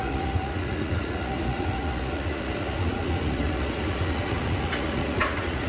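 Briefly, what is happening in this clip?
Commuter electric multiple unit rolling slowly past, a steady low rumble with a faint pitched whine that comes and goes.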